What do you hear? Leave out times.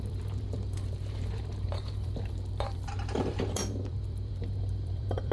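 Soup simmering in an amber glass saucepan, over a steady low hum, with small knocks and glassy clinks as mushroom pieces go in and the glass lid is set on the pot.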